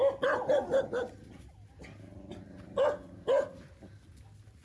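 Dogs barking in play: a quick run of about six short barks at the start, then two louder single barks about three seconds in.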